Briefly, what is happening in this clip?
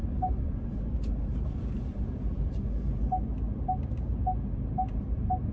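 Car parking sensor beeping over the low rumble of the cabin. Two lone beeps.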